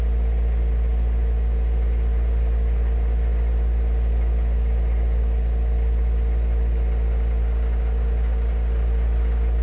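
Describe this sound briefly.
Steady low hum.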